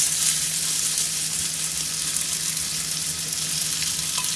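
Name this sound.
frying food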